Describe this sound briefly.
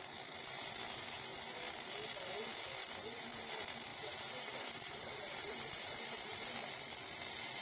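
MAG (gas metal arc) welding arc crackling and sizzling steadily as the wire feeds into the weld pool.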